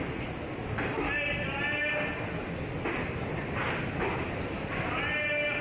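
Passenger train rolling slowly through a station with irregular clacks from its wheels over the rail joints, under a steady running rumble. Two drawn-out pitched calls, each about a second long, come through about a second in and near the end.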